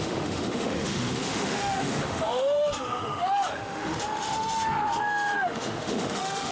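Steady rush of wind and surf on the microphone, with several people whooping and yelling in long, rising and falling calls from about two and a half seconds in as a surfer rides a huge barrelling wave.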